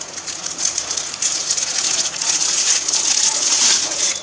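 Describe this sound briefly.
Thin plastic wrapping crinkling and crackling as a power adapter is handled and pulled out of its bag.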